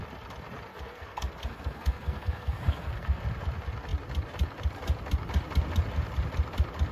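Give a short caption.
Single-cylinder diesel engine of a công nông farm truck running with a fast, steady thumping beat.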